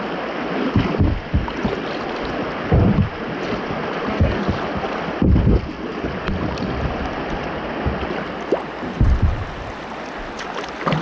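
Shallow river water rushing and rippling against a kayak's hull, broken by a few low thumps and splashes, the strongest about two and a half and five seconds in.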